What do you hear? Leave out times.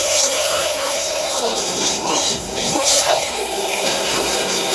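Die grinder with a Scotch-Brite abrasive wheel working the edges of a carbon-fibre chassis plate: a whine that keeps rising and falling in pitch as the wheel bears on the edge.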